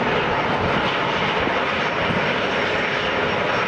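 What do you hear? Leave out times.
A Boeing 737-300's twin CFM56-3 turbofan engines running at taxi power as the airliner taxis toward the listener.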